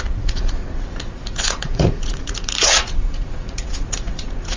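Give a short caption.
Foil trading-card pack wrapper being torn open and crinkled by hand: a run of crackles and short rips.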